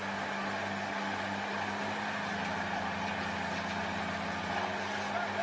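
Heavy truck engine running steadily at a constant pitch, with faint voices in the background. The sound cuts off suddenly near the end.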